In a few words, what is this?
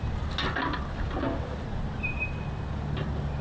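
knife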